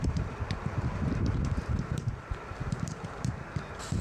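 Footballs being kicked on a grass pitch during a passing drill: short sharp thuds at irregular moments, over a steady low rumble.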